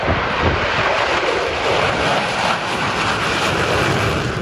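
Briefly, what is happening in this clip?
Jet engines of a four-jet formation passing in a low flyby.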